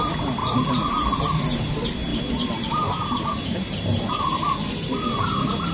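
Many caged zebra doves (perkutut) cooing at once, their short repeated coo phrases overlapping into a continuous chorus.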